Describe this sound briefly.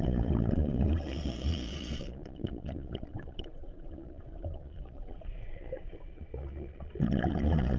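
Scuba diver breathing through a regulator underwater.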